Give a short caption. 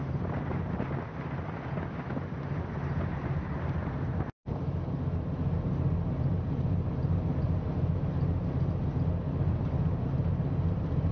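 Strong wind buffeting the microphone, a heavy low rumble over the hiss of a choppy sea.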